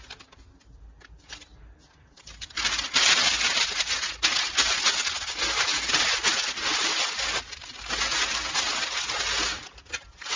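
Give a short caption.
Dry newspaper being crumpled and crinkled by hand in long rustling bouts.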